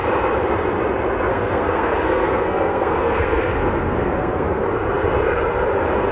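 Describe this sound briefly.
Boeing 737-700's CFM56-7B turbofan engines running loud and steady as the airliner rolls out on the runway after landing.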